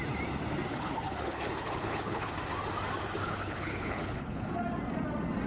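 A Philadelphia Toboggan Coasters wooden roller coaster train running along its wooden track with a steady rumble and clatter. Riders' voices are heard over it.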